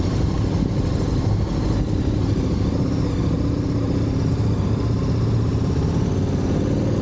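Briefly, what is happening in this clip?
Motorcycle engine running under way, its pitch rising and falling with the throttle and gear changes, over a constant rush of wind and road noise.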